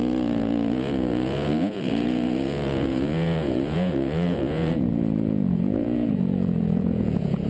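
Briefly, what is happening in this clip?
Motocross dirt bike engine revving up and down again and again as the bike is ridden hard, heard close up from the rider's helmet.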